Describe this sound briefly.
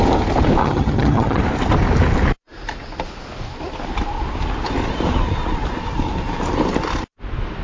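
Riding noise of a mountain e-bike going downhill on a rough trail: wind buffeting the camera microphone over a clatter of small knocks and rattles from the bike.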